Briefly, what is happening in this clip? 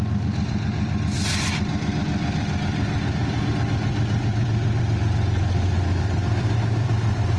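Two GE ES44 diesel-electric freight locomotives (BNSF ES44C4 leading, ES44AC trailing) pulling an intermodal train, their diesel engines droning low and steady, growing louder as they approach and draw alongside.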